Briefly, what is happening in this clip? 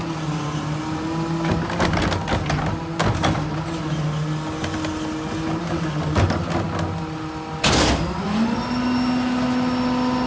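Ez-Pack Apollo rear loader garbage truck running steadily at idle, with sharp knocks of trash bags and a wheeled cart hitting the hopper.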